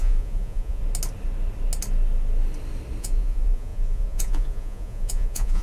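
Computer mouse clicking about eight times, several in quick pairs, over a faint low hum.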